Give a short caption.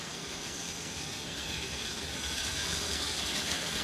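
Battery-powered Plarail toy train, a Tobu 70090 series model, running on plastic track.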